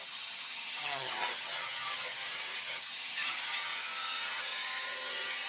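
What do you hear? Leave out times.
Power tool cutting through the rotted sheet-steel bottom of an old truck door, a continuous hissing cut with a motor whine whose pitch dips and recovers several times as the tool loads up.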